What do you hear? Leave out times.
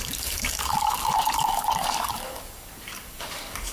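A sharp knock.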